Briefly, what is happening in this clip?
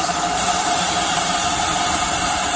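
GWR 5101 class 2-6-2 tank locomotive No. 4144 standing in steam, with a steady hiss of escaping steam.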